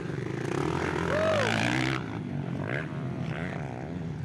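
Motocross dirt bike engines revving hard as they race past on the dirt track, loudest in the first two seconds and dropping off sharply just after two seconds in. A short shout of "woo" comes about one and a half seconds in.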